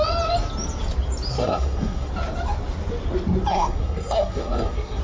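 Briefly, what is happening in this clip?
Bernese Mountain Dog puppies whining and whimpering in a string of short, wavering high cries.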